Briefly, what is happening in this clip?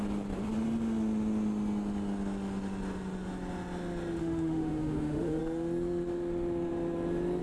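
Yamaha FZ6's 600 cc inline-four engine running under way over a steady rush of wind noise.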